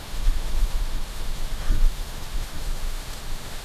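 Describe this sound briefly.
Steaks, onions and peppers sizzling steadily on a Blackstone flat-top griddle, with many small crackles and pops of fat.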